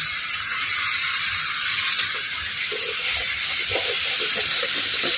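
Green pea kachori deep-frying in hot refined oil in a kadhai: a steady sizzle, with faint crackling from about three seconds in.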